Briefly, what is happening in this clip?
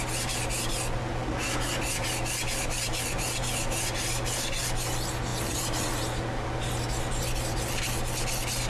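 Steel edge of a chef knife stroked back and forth on a Chosera sharpening stone, grinding the bevel.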